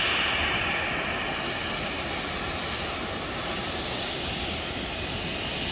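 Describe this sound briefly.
Jet airliner engines running at an airport apron.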